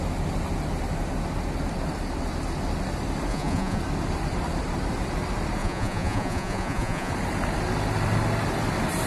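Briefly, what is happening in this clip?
Coach bus engine running steadily with a low rumble.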